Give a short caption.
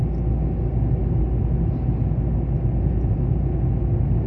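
Car cabin noise while driving: a steady low rumble of engine and tyres on the road, with a faint whine above it.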